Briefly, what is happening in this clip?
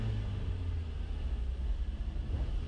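Mitsubishi L300 Delica 4WD van driving along a dirt track: a steady low engine drone over a rough rumble.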